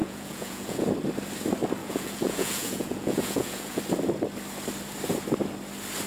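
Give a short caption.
Wind buffeting the microphone in gusts over the steady hum of a Joda 24 motorboat's engine and the rush of water along the hull as the boat runs through choppy water.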